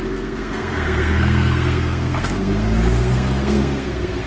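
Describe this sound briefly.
A car engine running close by on the street, its note rising and falling as it drives past, over low traffic rumble.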